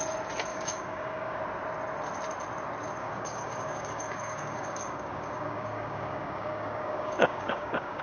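Plastic cat toy ball with a noisemaker inside, jingling and rattling lightly as it is batted and rolls. The jingling comes in the first second and again from about two and a half to five seconds in.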